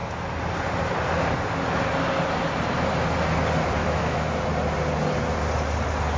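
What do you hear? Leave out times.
Diesel trucks and a bus passing on a highway.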